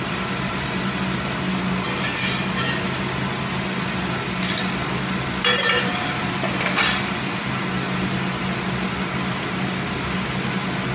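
Stainless steel mixing bowl and spatula clinking against a stainless sauté pan as stir-fry sauce is poured over the vegetables and stirred in, a few sharp clinks over a steady low hum.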